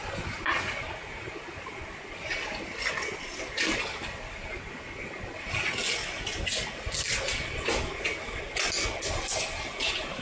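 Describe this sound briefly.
Small scissors snipping slits into a folded paper strip: a string of faint, sharp snips at irregular intervals, with pauses between bursts.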